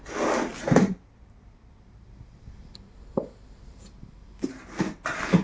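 Scratching and rustling on a cardboard TV box, in short bursts, with a quiet stretch broken by a single knock in the middle.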